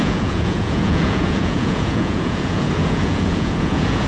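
Steady low rumble of an active lava lake churning below the crater rim, mixed with wind on the microphone.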